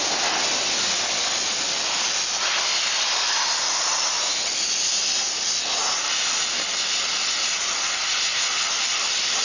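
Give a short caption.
High-pressure steam cleaner's wand blasting a steady, loud hiss of steam onto a vehicle's paint.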